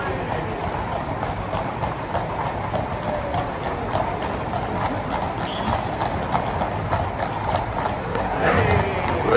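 Hooves of a group of ridden horses clip-clopping at a walk on a tarmac road. Near the end a loud shout falls in pitch.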